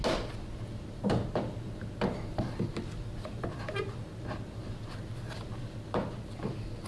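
A one-handed plastic bar clamp being set and squeezed tight onto a wooden boat rail: scattered knocks and clicks, with a quick run of small ticks from the trigger about four seconds in, over a steady low hum.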